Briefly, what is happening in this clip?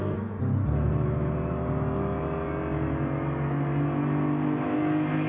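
Stock Lamborghini Diablo VT's V12 accelerating toward the microphone, its pitch climbing steadily.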